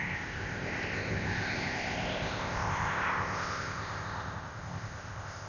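A car passing by on the road, its engine and tyre noise building to a peak about halfway through and then fading away.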